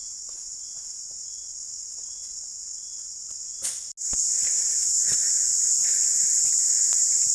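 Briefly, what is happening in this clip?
Steady high-pitched chorus of insects chirring in an oil palm plantation.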